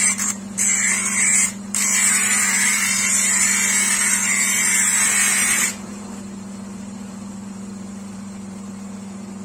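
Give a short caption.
Mountain goat horn being ground against a spinning abrasive wheel: a loud steady hiss over the motor's constant hum, broken by several brief lifts.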